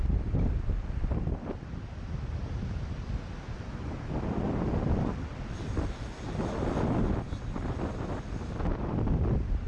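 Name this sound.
wind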